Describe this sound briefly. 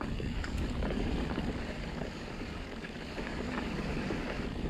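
Mountain bike rolling fast down a dry dirt and gravel trail.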